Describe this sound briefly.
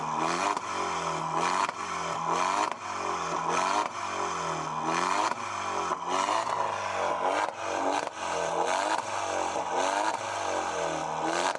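Straight-piped, catless Alfa Romeo Giulia's turbocharged four-cylinder engine, heard close to the tailpipe, revved in over a dozen quick blips at standstill.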